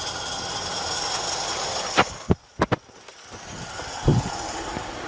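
A steady hiss with a few faint high tones, then a quick cluster of sharp knocks about two seconds in and a single thump later on.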